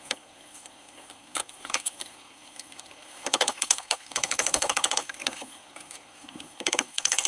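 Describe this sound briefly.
Wooden boards being knocked and struck by hand tools while a small nest box is built.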